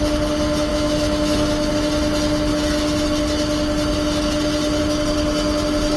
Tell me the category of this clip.
Sound effects > Other mechanisms, engines, machines